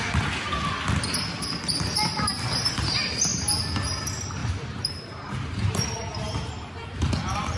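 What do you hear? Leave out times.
Basketball being dribbled on a hardwood gym floor during play, with repeated bounces, over the overlapping voices of players and spectators echoing in the hall.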